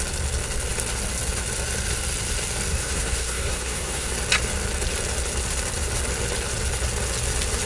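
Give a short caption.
Instant noodles simmering and sizzling in a little sauce and water in a pan while being stirred and lifted, a steady hiss.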